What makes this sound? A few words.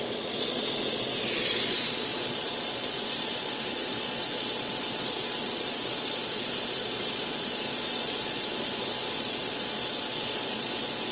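blowtorch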